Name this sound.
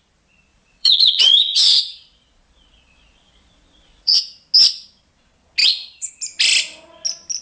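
thrush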